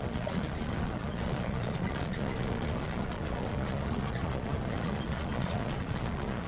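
Tour tram's engine running steadily as it drives along, with light rattling and clicking from the vehicle.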